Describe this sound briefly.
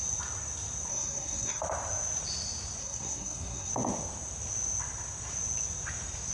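Rainforest insects calling.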